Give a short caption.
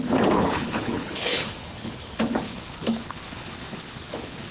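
Steak and chicken sizzling on a grill, with clicks and clatters of metal tongs against the grate.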